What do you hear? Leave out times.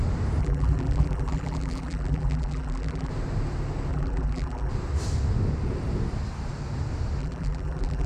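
Road traffic on a wet city street, with gusts of wind buffeting the microphone.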